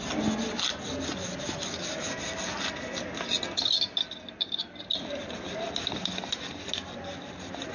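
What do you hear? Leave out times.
A brush scrubbing a small silver lamp with tooth powder: a fast, rhythmic scratching of many short strokes.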